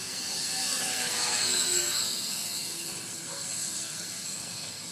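Twin-engine RC model Cessna 310 flying overhead: a high-pitched motor-and-propeller whine that swells to its loudest about two seconds in, then fades as the plane passes.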